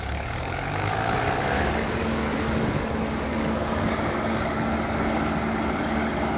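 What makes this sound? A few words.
combine harvester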